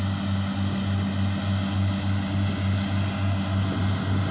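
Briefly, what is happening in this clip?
Deutz-Fahr tractor engine running under load as it drives a Krone EasyCut front and side disc mower combination through standing grass.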